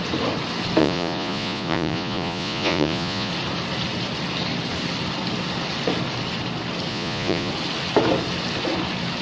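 Thick chili and onion spice paste sizzling in oil in a nonstick frying pan, stirred with a spatula, with a soft scrape at each stroke. The paste is being fried until the oil separates from it.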